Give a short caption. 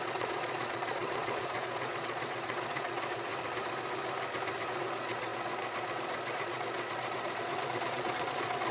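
Electric sewing machine running steadily, stitching a straight seam through hammock fabric.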